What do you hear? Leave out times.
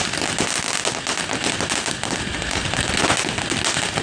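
Ground firework fountain shooting sparks, with small bursts overhead: a dense, rapid, irregular crackle of sharp pops and snaps.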